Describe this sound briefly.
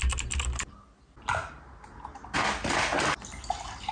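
A quick run of light clicks, like a metal fork tapping and scraping a ceramic plate.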